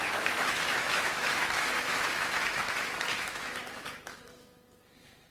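Theatre audience applauding, dying away about four seconds in.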